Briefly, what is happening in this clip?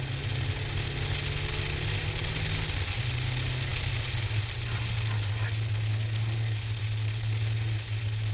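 Skoda Fabia RS rally car's tuned 1.9 TDI four-cylinder diesel engine running hard at speed, its pitch stepping at gear changes.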